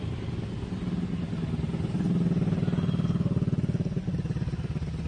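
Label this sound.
motorcycle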